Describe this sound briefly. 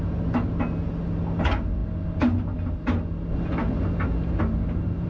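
Hydraulic excavator's diesel engine running steadily, heard from inside the cab.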